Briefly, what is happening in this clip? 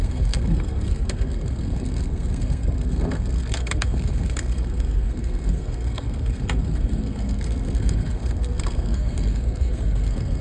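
A car driving on a wet road, heard from inside the cabin: a steady low road and engine rumble with scattered sharp ticks.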